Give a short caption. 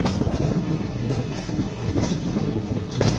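Vintage passenger coaches of a steam-hauled heritage train running along the track, heard from an open carriage window.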